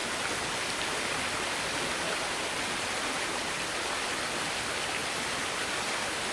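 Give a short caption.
Steady, unchanging rushing of running water.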